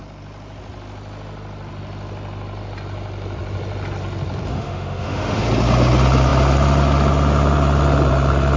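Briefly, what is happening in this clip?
JCB 3DX backhoe loader's diesel engine running under load as the front loader works.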